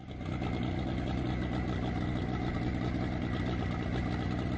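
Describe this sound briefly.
Go-kart fitted with a 500 hp 2.0-litre turbocharged car engine, running at high revs and shifting up, its pitch climbing and dropping with each gear.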